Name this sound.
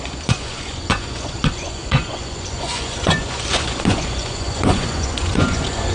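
shovel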